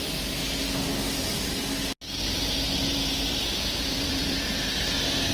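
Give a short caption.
Large CNC gantry milling machine with a right-angle milling head running: a steady machining noise with a hum that comes and goes.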